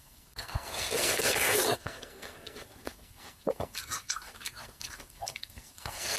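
Bites into a large slice of watermelon: two long bites, about half a second in and again near the end, with chewing between them.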